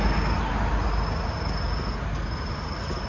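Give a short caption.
Insects trilling at a steady high pitch in long stretches with brief gaps.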